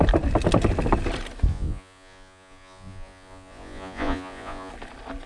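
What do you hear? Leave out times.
Mountain bike rolling down a dirt and gravel singletrack: tyres crunching over the ground and the bike rattling over bumps, with wind on the microphone.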